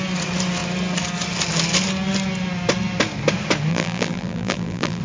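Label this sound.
cage trap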